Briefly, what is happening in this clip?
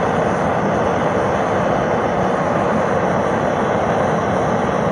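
Gas torch flame burning steadily into a firebrick while melting gold concentrate into a bead.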